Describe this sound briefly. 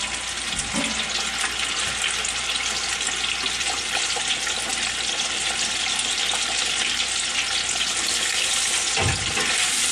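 Crappie fillets breaded in seasoned flour and cornmeal frying in hot oil: a steady sizzle, with a few light knocks.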